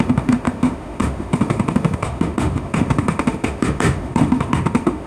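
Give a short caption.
A single can played with the hands as a drum kit.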